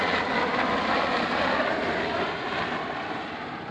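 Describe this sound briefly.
HM Coastguard search-and-rescue helicopter flying low over the water.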